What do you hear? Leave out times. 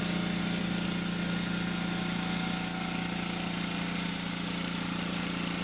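Walk-behind snow blower's engine running steadily under load as it clears and throws fresh snow.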